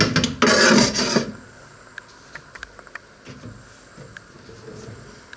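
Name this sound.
microwave oven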